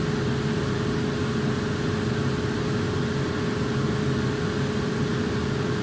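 A small fan running steadily: a low hum with a faint steady whine above it.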